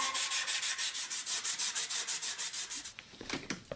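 Sandpaper rubbed quickly back and forth on a wooden stick, an even run of rasping strokes several times a second that fades away. A few light knocks follow near the end.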